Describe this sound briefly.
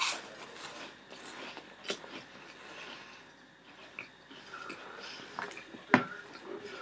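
People chewing and crunching mouthfuls of dry Weetabix, with breathing and a couple of sharp knocks.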